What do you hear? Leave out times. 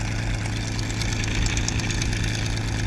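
Packard Merlin V-12 engine of a P-51D Mustang idling steadily with the propeller turning as the fighter taxis, heard from the cockpit.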